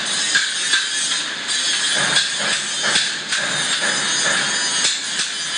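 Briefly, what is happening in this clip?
Metalworking clatter from slotted sheet-steel discs being worked by hand: repeated metallic knocks and taps over steady shop noise.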